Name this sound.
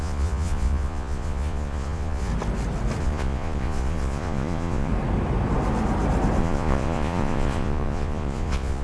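motorcycle chain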